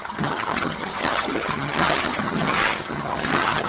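Water splashing and sloshing in quick, irregular strokes, close up.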